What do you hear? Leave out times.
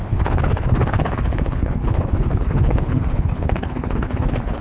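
A bicycle ridden over rough, patched pavement: a loud low rumble.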